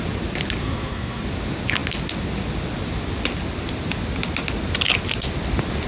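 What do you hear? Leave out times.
Light plastic clicks and taps of small toy containers and caps being handled, opened and shaken out over slime, at irregular intervals.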